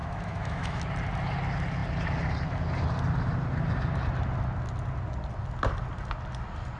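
A burning pickup truck crackling, over a steady low vehicle rumble. A sharp pop comes about five and a half seconds in, then a smaller one half a second later.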